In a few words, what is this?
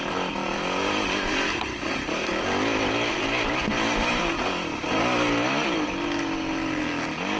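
dirt bike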